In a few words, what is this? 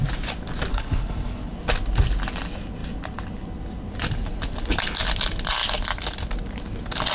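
card packaging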